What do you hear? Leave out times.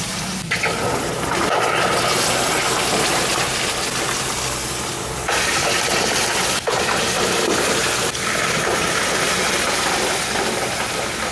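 Hot copper-alloy ingots being quenched in a tub of water, sizzling steadily as they cool. A few sharp metallic knocks come through, from the ingots and tongs striking the steel tub.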